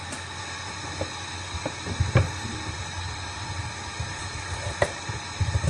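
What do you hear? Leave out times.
Kitchen knife chopping carrots on a wooden cutting board: irregular knocks of the blade against the board, a few louder than the rest, over a steady background hiss.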